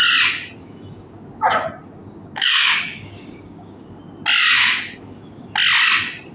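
Male Indian ringneck parakeet giving five loud, harsh, screeching calls, each about half a second long and one to two seconds apart.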